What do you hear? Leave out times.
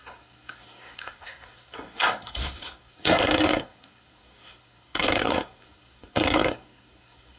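Plastic smoke alarm being twisted and worked against its ceiling mounting base: irregular clicks, creaks and scrapes.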